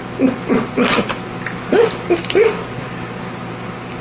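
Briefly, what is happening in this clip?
A person chewing and biting into a thick stick of alligator jerky.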